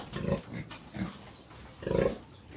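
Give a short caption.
A pen of young pigs grunting, many short, irregular calls overlapping throughout.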